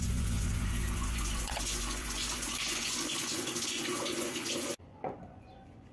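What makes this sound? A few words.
shower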